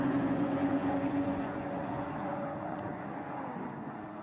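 Engines of two Toyota Mark II–type drag cars running hard on their run down the strip: a steady high engine note that drops in pitch near the end.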